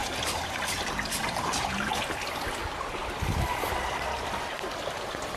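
Water trickling steadily in an open channel beside a walkway, with faint scattered footstep ticks.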